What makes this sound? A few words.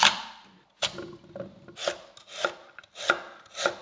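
knife chopping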